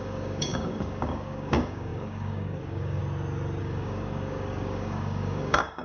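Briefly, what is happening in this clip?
Several sharp knocks and clinks of hard objects.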